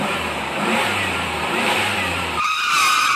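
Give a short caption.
A motor vehicle engine accelerating, its pitch rising again and again as it pulls away.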